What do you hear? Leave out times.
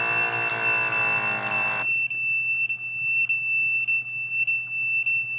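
Handheld RF detector sounding a continuous high-pitched alarm tone with faint regular ticks, the sign of a strong signal reading.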